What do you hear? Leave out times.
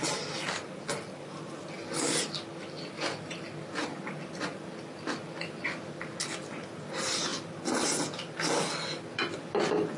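A person eating noodles and pickled greens close to a clip-on microphone.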